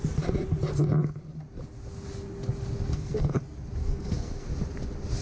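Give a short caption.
Airbus A380 cabin noise on the ground after landing: a steady low rumble with a steady hum.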